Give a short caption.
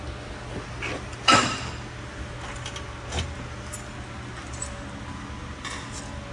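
A few scattered knocks, clicks and clinks of things being handled.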